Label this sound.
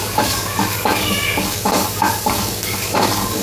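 stirring pan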